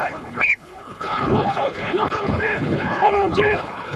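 Men's voices shouting calls one after another, with a short lull about a second in.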